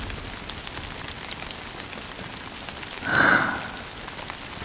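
Steady rain ambience: a soft, even hiss of falling rain, with a brief breathy sound about three seconds in.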